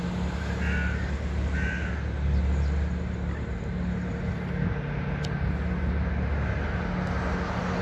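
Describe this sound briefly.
Outdoor city ambience with a steady low traffic hum. Crows caw a few times.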